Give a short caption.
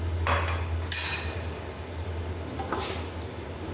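Wooden spoon knocking and scraping against the side of a large aluminium pot while watery chicken curry is stirred: four separate clanks.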